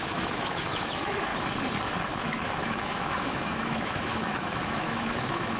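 Steady outdoor background noise with faint, scattered bird chirps.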